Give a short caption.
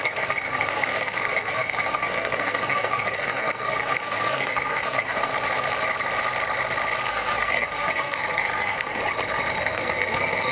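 A 66/80cc Chinese two-stroke bicycle engine kit running steadily while the bicycle cruises along the road.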